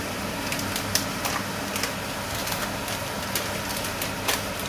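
Egg omelette frying in a non-stick pan: a steady hiss with irregular small crackles and pops throughout, over a low steady hum.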